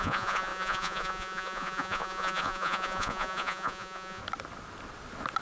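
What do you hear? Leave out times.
Rain pattering and ticking on a camera's waterproof case, heard muffled, over a steady hiss.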